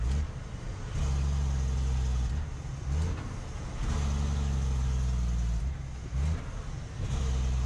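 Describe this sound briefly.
Cummins ISX15 diesel engine of a tractor-trailer, heard from inside the cab while driving.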